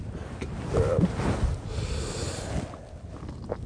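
Breathy, wheezing laughter trailing off, with a short voiced chuckle about a second in.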